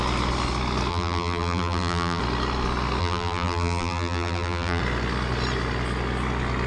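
Small outboard motor running at a steady speed, a constant low hum with an even hiss over it.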